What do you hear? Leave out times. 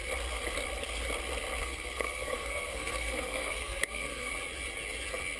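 Mountain bike riding over a dirt singletrack, heard through a handlebar-mounted GoPro.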